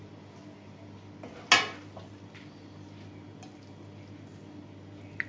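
Serving utensil clinking against an enamel pot and a plate as noodles are served: one sharp knock about one and a half seconds in, with a few lighter clinks around it.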